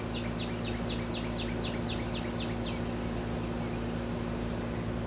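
A songbird sings a quick run of about a dozen falling whistled notes, about four a second, stopping about three seconds in. Under it is the steady hum of an air-conditioner condenser unit.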